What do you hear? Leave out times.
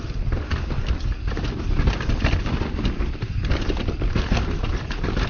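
Mountain bike riding fast down a dirt trail: wind buffeting the microphone and tyres rumbling over dirt and roots, with the bike rattling in many quick clicks and knocks.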